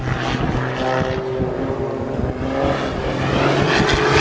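Small propeller plane's engine droning steadily, growing louder near the end.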